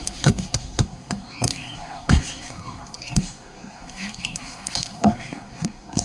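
Small metal screwdriver tip picking and prying at the red-taped coil and laminated core of a small transformer, with irregular sharp clicks and taps of metal on metal, about a dozen, the loudest a little after four and a half seconds in.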